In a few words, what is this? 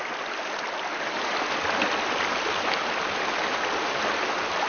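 river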